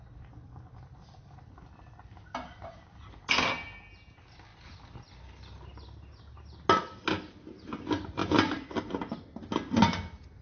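Steel and aluminium cookware clanking. One ringing clink comes about three and a half seconds in. In the last four seconds a run of clanks follows as a lid goes onto the inner steel vessel and the aluminium pressure cooker's lid is fitted and closed.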